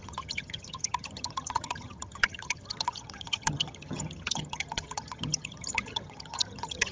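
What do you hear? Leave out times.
Shallow water running and splashing over rocks close to the microphone: a steady, dense run of small splashes and gurgles.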